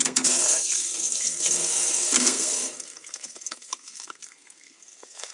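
Kitchen tap running into the sink for about two and a half seconds, then shut off, followed by a few light clicks and drips.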